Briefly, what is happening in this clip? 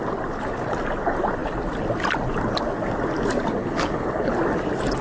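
Steady underwater water ambience, a soft even rush with a few scattered sharp clicks.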